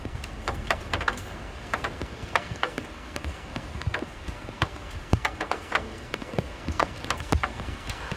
raindrops, walkers, talks, percussive sound from the microphone bag